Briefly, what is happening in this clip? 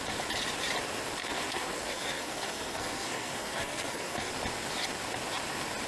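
Light, scattered taps and clicks of a stamp being dabbed on an ink pad and pressed onto small pieces of card, over a faint steady hiss.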